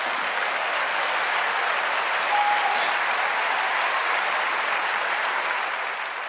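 Large theatre audience applauding, a dense steady clapping that fades away over the last couple of seconds.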